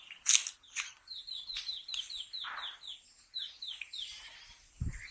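A bird calling: a quick run of short falling chirps, about five a second, with a few more near the end. Low thuds and rumble near the end are the loudest sound.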